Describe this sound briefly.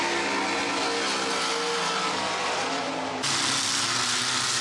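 Swamp buggy race engines running hard as the buggies plow through the water, over a wash of noise.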